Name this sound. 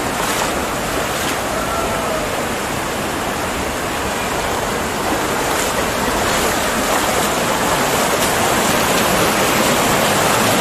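stream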